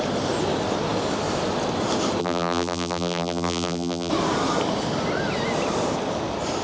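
Steady outdoor background noise with a few faint, short bird calls scattered through it.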